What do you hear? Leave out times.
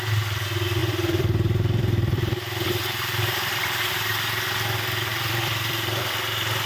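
Small motorcycle engine running as it rides over a rough dirt road.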